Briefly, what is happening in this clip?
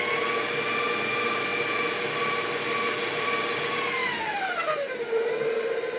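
Electric stand mixer running with its wire whip beating sponge-cake batter: a steady motor whine.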